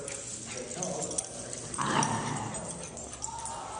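Puppies at play, one giving a short bark about halfway through, with a falling pitch.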